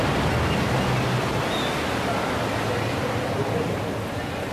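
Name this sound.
surf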